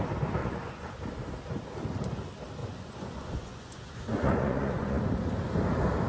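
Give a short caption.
A heavy rainstorm: steady rain with a deep rumble underneath.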